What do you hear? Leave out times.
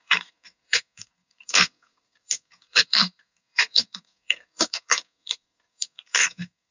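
Masking tape being handled and wound onto a fly rod blank to build up a reel-seat arbor: a string of short, irregular clicks and crackles with brief quiet gaps between them.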